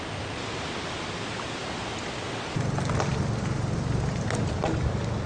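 Wind rushing over the microphone of a moving bicycle, an even noise. About three seconds in a low rumble joins it, with a few sharp clicks.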